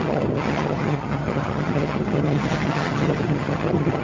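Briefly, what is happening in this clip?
Wind buffeting the microphone in gusts, a steady low rumbling noise that rises and falls.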